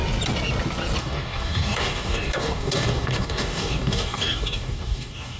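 Birds calling: short, arched chirps repeated again and again over a low rumble, with a few sharp clicks, the loudest about two and a half seconds in.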